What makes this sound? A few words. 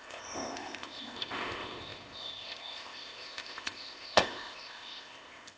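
chopping knife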